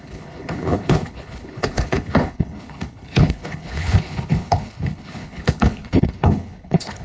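Cardboard shipping box being pulled open by hand, with irregular sharp crackles and rustling from the cardboard flaps and the crinkly plastic wrapping inside.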